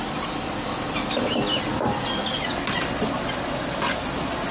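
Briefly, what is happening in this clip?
Small birds chirping.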